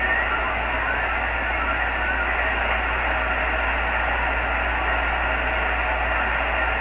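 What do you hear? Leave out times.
VARA HF modem data signal from a ham radio receiver during a Winlink message transfer.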